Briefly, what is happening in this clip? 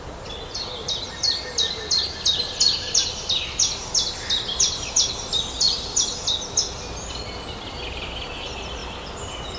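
Several songbirds singing.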